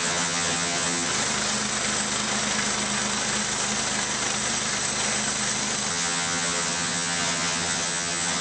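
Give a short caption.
Portable bandsaw mill cutting a white ash log: the mill's engine running steadily under load while the band blade saws through the wood.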